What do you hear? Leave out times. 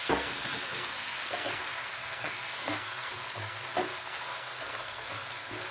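Chopped onion, tomato, ginger, garlic and green chillies sizzling steadily in hot oil in a nonstick pan. A wooden spatula stirs them, knocking and scraping against the pan at irregular intervals.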